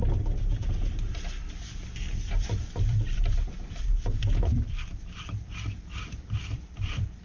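Handling noise at a vacuum pump during an oil change: low bumps and knocks, then, in the second half, a run of short scraping clicks about two a second as the pump's top fill cap is unscrewed.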